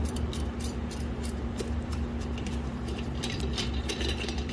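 Hand screwdriver tightening a screw into a metal access-point mounting bracket: faint, irregular metal clicks and scrapes, over a steady low hum.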